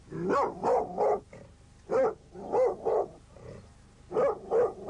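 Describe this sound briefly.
Kennel dogs, pit bull terriers among them, barking in short, repeated bursts.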